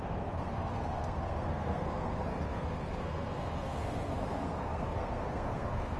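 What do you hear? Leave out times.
Steady rushing wind noise on the microphone with tyre roll, from riding a bicycle along a paved path.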